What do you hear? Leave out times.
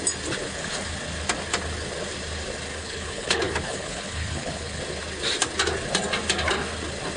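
A fishing boat's engine running steadily under a constant rushing noise, with a few light knocks and clatters from handling on deck.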